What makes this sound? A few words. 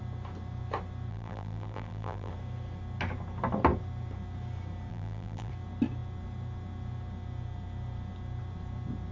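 electrical hum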